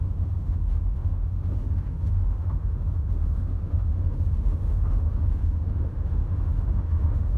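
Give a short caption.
Steady low rumble of a car driving on an unpaved gravel road, engine and tyre noise heard from inside the cabin.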